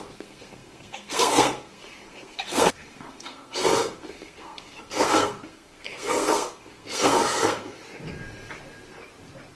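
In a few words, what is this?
slurping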